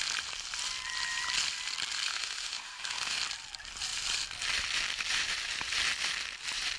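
Waterfall spray and falling water drenching an open tour boat, droplets pelting the microphone as a loud, dense crackling hiss, with passengers' shouts over it.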